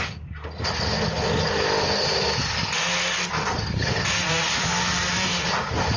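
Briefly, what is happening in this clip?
Cordless drill boring holes through the metal framing profile of a fibre-cement wall panel.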